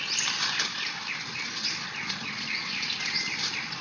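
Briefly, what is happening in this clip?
Outdoor forest ambience of many small birds chirping, short high chirps coming thick and fast.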